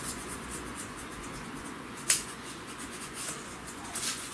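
Knife blade scraping and cutting along the sealed top of a cardboard box: faint scratching with small clicks, one sharper click about two seconds in.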